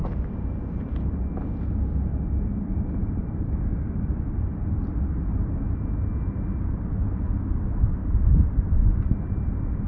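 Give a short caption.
Footsteps on a paved path, a string of short light clicks, over a steady low rumble of outdoor ambience.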